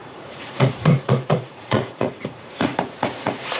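A hand tapping a motorcycle's clutch-side engine cover home onto the engine case, seating it over its locating dowels and new gasket. About a dozen sharp knocks in three quick runs, starting about half a second in.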